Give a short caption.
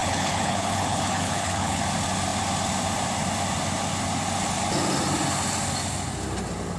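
Claas combine harvester running steadily as it harvests rapeseed, a dense engine and machinery drone.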